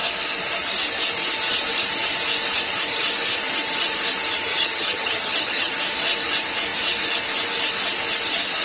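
Cormorant CR600 electric coffee roaster running with its drum turned up to near full speed: coffee beans rattling and tumbling in the rotating drum over the steady rush of the fan and a faint motor hum. The roast is early, well before first crack, so no cracking is heard.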